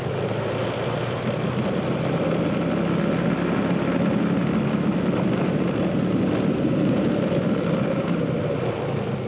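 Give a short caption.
Motorcycle engine running steadily while riding along a road, with a rushing noise of travel.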